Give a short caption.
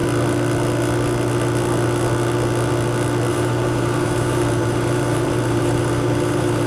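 Refrigeration vacuum pump starting up and running with a steady, even hum, pulling fresh oil from a cup through a hose into a sealed fridge compressor.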